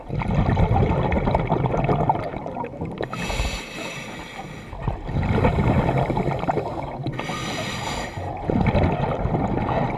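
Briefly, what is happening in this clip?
Scuba diver breathing through a regulator underwater.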